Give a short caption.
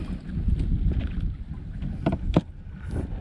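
Wind rumbling on the microphone, with scattered sharp knocks and clicks from handling on a small wooden outrigger boat.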